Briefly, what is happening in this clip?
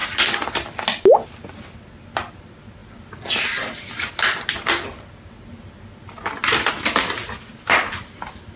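Unpacking a boxed kitchen faucet by hand.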